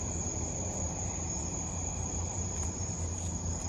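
Crickets chirping steadily at night, a continuous high-pitched drone, over a low steady rumble.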